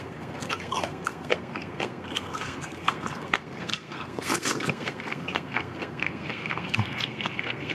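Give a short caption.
A person chewing a mouthful of food close to the microphone: a dense run of short wet smacks and clicks, on and off.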